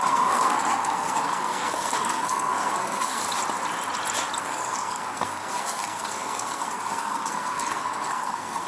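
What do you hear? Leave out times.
Water trickling along a shallow drainage trench: a steady noise that slowly fades.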